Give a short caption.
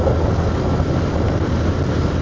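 Motorcycle engine running steadily at cruising speed, with wind and road rush on the microphone.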